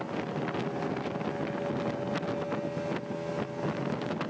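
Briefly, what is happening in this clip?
Johnson 150 outboard motor pushing the boat at speed.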